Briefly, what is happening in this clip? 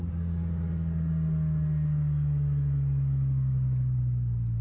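A 1986 Toyota Corolla's engine and modified exhaust, heard from inside the cabin while driving.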